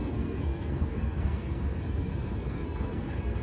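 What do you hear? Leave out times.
CN freight train rolling past, its railcars' wheels on the rails making a steady, continuous noise.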